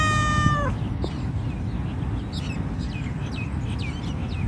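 A white cat gives one drawn-out meow, lasting just under a second, at the start. Short high chirps follow a couple of seconds later.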